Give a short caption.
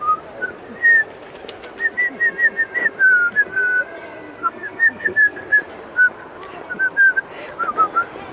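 A person whistling a tune close to the microphone: a continuous run of short, wavering notes that slide up and down, with a few brief breaks.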